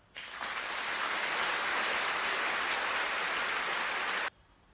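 A burst of steady hiss like static, starting suddenly a moment in and cutting off sharply about four and a half seconds in.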